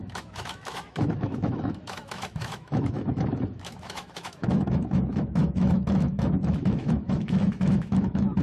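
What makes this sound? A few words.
drums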